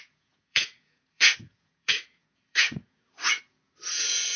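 Beatboxing: sharp mouth-percussion hits about every 0.7 seconds, two of them with a deeper kick-like thump. It ends in a long hissing 'tss' lasting most of the last second.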